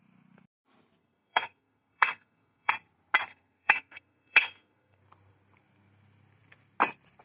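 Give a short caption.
Fired red clay bricks knocked together, giving sharp ringing clinks.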